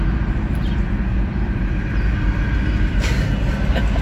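Steady low rumble of vehicle engines and road traffic.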